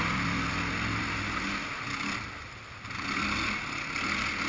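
Zanella quad ATV engine running as it fords a shallow stream and climbs the bank, with water splashing around the wheels. The engine sound dips about two and a half seconds in, then picks up again.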